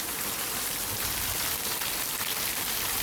rain running down house wall like a waterfall.
recorded june 22nd, 2008, around 10 p. m.
project: "hasenbrot - a private sound diary"